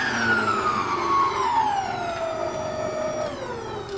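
Electric stand mixer motor whining as it slows from top speed to a stop, its pitch falling steadily for about four and a half seconds before it goes quiet. A brief click follows just before the end.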